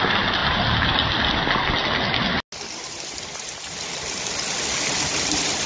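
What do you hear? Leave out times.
Heavy rain pelting wet pavement and puddles, a dense hiss with scattered sharp drop ticks.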